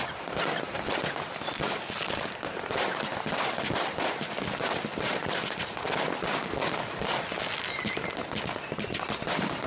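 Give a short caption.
Fireworks going off in a dense, continuous barrage: many overlapping bangs and crackles follow one another without a pause.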